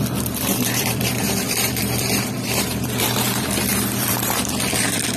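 Room noise during a shared meal on the floor: a steady low hum under scattered light clicks and rustles from plates, bowls and plastic cups.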